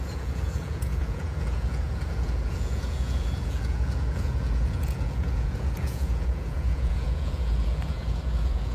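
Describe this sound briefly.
Diesel engines of two GE freight locomotives rumbling steadily as they pull a train slowly past, growing louder as they come close. Occasional short clanks are heard.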